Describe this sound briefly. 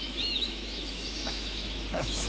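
Woodland birdsong: birds singing short, rapid trilled phrases on and off over a faint steady hiss.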